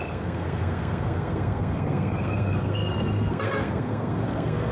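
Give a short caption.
Street traffic, motorcycles and cars idling and passing with a steady low engine rumble. Short horn toots sound several times.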